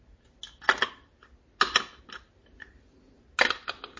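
Plastic GM large-cap HEI distributor cap clicking and clacking against the distributor as it is fitted and seated. The clicks come in three short clusters of sharp clicks, with quiet between.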